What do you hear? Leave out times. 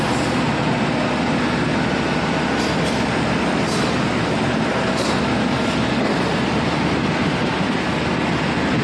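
Mobile crane diesel engines running steadily under load during a lift.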